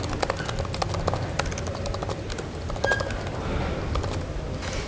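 Typing on a laptop keyboard: quick, irregular key clicks, faint.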